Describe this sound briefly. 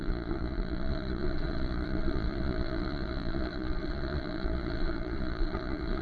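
Pickup truck driving with a loaded trailer in tow: steady engine, tyre and wind noise from a camera mounted on the truck.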